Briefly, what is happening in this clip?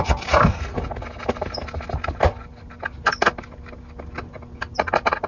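Plastic housing of a small space heater being handled and fitted back together, with a screwdriver at work on it: scattered clicks and knocks with bouts of rustling.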